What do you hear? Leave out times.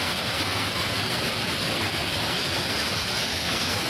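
Water splashing steadily from small cascades and a spout into a garden pond, a constant, even rush of falling water.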